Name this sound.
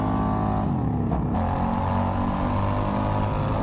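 motorcycle engine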